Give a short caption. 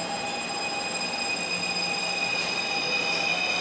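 Taipei Metro C341 train's Siemens IGBT-VVVF traction inverters and motors whining as it pulls out and accelerates, the whine rising steadily in pitch.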